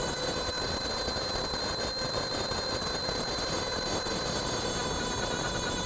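Front axle noise of a 1989 Toyota pickup driving in four-wheel drive, heard close to the right front wheel: a steady whine at several pitches over the rush of tyres and road.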